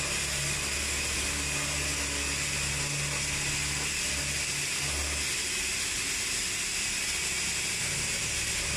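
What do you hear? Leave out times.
CNC vertical machining centre milling a melamine mug mould: a steady high-pitched spindle whine and cutting noise.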